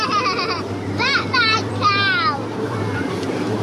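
Miniature train's small engine running with a steady hum, with a young child's high-pitched squeals over it in the first second and again from about one to two and a half seconds in.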